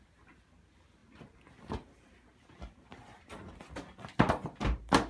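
Thumps and knocks from people scuffling over an inflatable beach ball, with the phone being jostled: one sharp knock about one and a half seconds in, then a quick run of loud thumps in the last second and a half.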